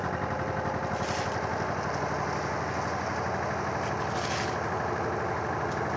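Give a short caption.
Concrete mixer's engine running steadily as the drum turns.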